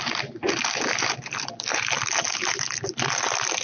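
Clear plastic wrapper of a 2019 Panini Certified football card pack crinkling in a string of short crackly bursts as it is handled.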